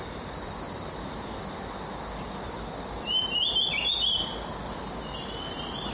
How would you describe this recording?
Birds singing, Cicadas sound, Zoom H2n MS+XY